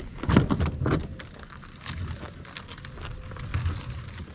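Gravel crunching and crackling under a kayak cart's wheels and footsteps as a large kayak is lowered onto the cart. There are a few heavier knocks about half a second to a second in, over a low wind rumble.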